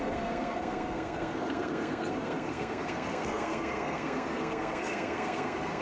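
A metal lathe running while a rotating cutter mills teeth into a metal gear blank: a steady mechanical running noise with scattered small ticks. It cuts off abruptly near the end.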